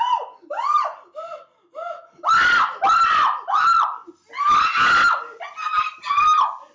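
A young woman screaming in fright, a rapid string of short, high-pitched shrieks with two longer, louder screams near the middle.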